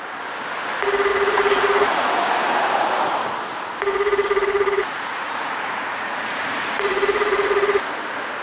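Japanese telephone ringback tone heard down the line: three rings about three seconds apart, each a warbling tone about a second long, over a steady hiss. The call is ringing out, waiting to be answered.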